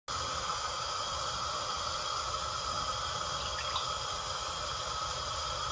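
Cooking oil being poured into a steel karahi, a steady liquid pour, with a couple of faint ticks about four seconds in.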